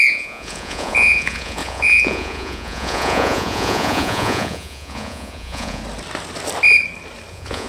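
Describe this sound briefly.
A shrill whistle blown in short, sharp blasts.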